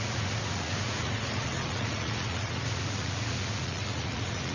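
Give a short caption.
PE film recycling and washing line running: a steady loud machinery noise with a constant low hum underneath.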